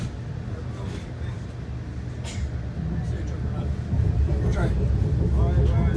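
Low, steady rumble of a moving passenger train heard from inside the coach, its wheels running on the rails, with a few sharp clicks; the rumble grows louder about halfway through.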